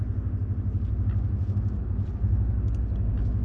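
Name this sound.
rumble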